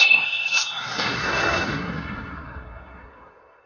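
A sharp metallic clang with a high ringing tone, followed by a few lighter strikes within the next two seconds, fading out over about three seconds.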